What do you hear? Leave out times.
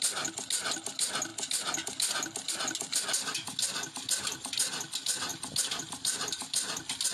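Old horizontal stationary diesel engine with a heavy flywheel running steadily, its strokes coming as an even, fast clatter.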